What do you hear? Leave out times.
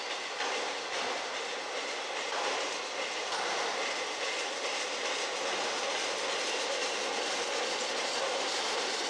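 Enclosed autorack freight cars rolling past.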